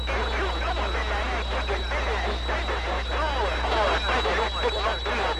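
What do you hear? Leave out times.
CB radio receiver audio: faint, unintelligible voices buried in loud static.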